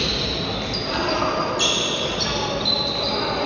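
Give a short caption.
Gym sounds during a youth basketball game: the ball bouncing, short high sneaker squeaks on the court floor, and the voices of players and spectators in a reverberant hall.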